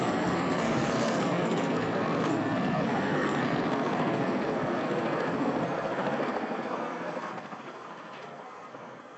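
Large transport helicopter's rotor and engines running close by, a dense steady whir that fades away over the last few seconds.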